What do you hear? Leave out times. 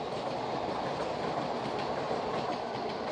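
An EMD WDG-4 diesel locomotive passes at speed.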